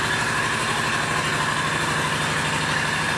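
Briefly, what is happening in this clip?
Honda Shadow Aero 750's liquid-cooled V-twin engine running at a steady idle.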